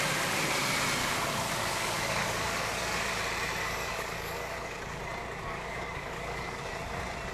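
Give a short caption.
Yellow Volvo city bus running.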